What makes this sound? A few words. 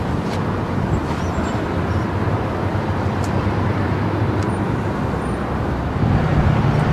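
vehicle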